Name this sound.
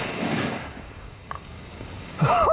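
shotgun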